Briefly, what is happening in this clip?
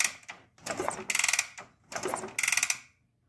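A 1969 Honda CT90's single-cylinder engine being kicked over with the kickstarter.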